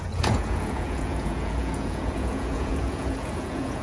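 Shower running, water spraying onto a backpack and its straps on the shower floor: a steady hiss of falling water, with one sharp knock about half a second in.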